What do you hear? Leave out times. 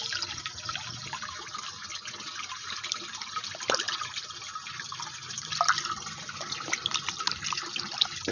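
Water running steadily into a pond tank from an inlet pipe, an even splashing hiss, with a few brief sharp clicks now and then.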